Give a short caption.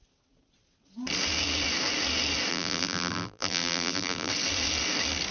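A few faint handling clicks.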